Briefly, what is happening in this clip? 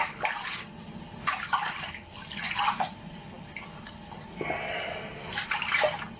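Water splashing and sloshing in an enamel basin as a kitten is washed and rinsed by hand, in short irregular splashes.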